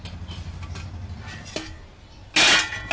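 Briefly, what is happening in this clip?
A stainless steel plate used as a lid is lifted off a steamer pot, clanking against the metal rim.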